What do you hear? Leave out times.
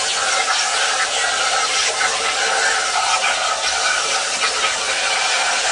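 Jasic Cut 45 air-plasma torch on a CNC table cutting through sheet metal: a steady hiss that holds without a break.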